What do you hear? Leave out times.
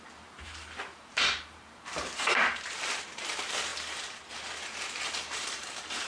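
Unboxing handling noise on a desk: a few sharp knocks and thumps as items are put down.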